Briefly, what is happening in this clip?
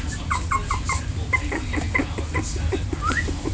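Very young Pomeranian-cross-Yorkie puppies whimpering and squeaking: many short, high-pitched squeaks, often rising in pitch, scattered throughout, with soft clicks and rustles mixed in.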